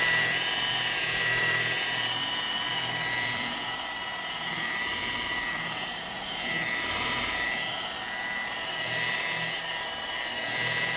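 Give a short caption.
Electric power tool motor running at a steady high speed, giving an even, high-pitched whine whose level wavers slightly.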